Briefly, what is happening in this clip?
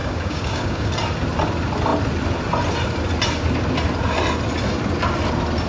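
JCB 3CX backhoe loader's diesel engine running steadily, with scattered metallic clicks and knocks over the engine hum.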